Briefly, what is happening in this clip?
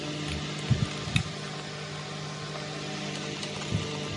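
Scattered light clicks and knocks of the plastic housing of an Electrolux UltraOne vacuum cleaner being handled and its wiring pulled, sped up to double speed, over a faint steady hum.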